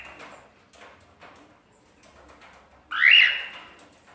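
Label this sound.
cockatiel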